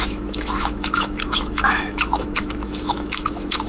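A person chewing a seasoning-coated chicken leg roll close to the microphone, with many short crunches and wet mouth clicks.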